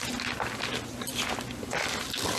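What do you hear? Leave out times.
Forks tossing a Caesar salad of romaine lettuce and croutons in a large glass bowl.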